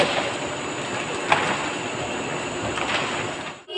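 Steady classroom background noise, a hiss without words, with a few faint taps spread through it and a brief dropout just before the end.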